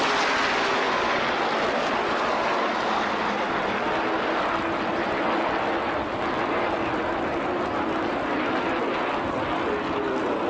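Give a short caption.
NASCAR Modified race cars running at speed around the track, a steady drone of several V8 engines with shifting pitch as the cars go by.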